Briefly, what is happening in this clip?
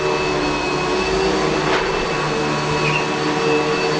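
Yellow Eureka upright vacuum cleaner running steadily on carpet, a constant motor hum with a high whine over it. Scattered faint knocks.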